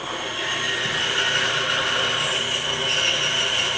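Woodworking power tool running with a steady high whine, getting louder about half a second in.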